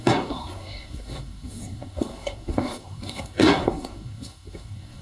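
Small plastic mini tripod being handled and its head adjusted: a few short clicks and knocks, the loudest about two thirds of the way through, with faint rubbing between them.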